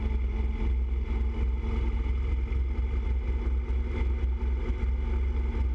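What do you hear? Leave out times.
Motorcycle cruising at steady highway speed: a constant heavy low rumble of wind and road noise with a steady engine hum.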